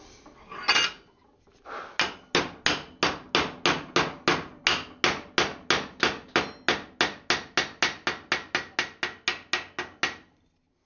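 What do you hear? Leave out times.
Hammer striking a steel hinge blank held cold in a radiused holder in a bench vise, bending its tabs over to start rolling the hinge eye.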